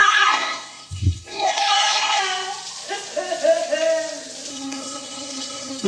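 A woman's voice drawn out in long pitched notes, the first sliding down in pitch, then held notes, over the hiss of running shower water. A short low thump sounds about a second in.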